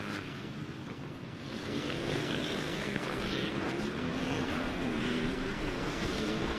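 Motocross bike engines racing, their pitch rising and falling as the riders work the throttle. The sound drops briefly about half a second in, then comes back louder.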